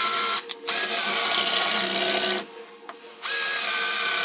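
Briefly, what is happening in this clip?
12-volt IZOM cordless drill drilling into a plastered masonry wall.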